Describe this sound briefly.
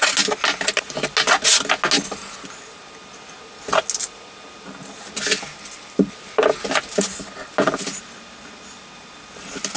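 Bench-work handling sounds in irregular bursts.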